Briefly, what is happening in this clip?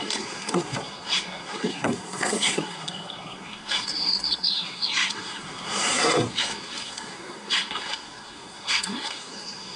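Scattered knocks and bumps of gear and paddle against a canoe hull, about a dozen.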